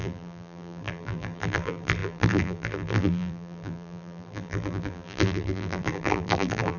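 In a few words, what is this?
keyboard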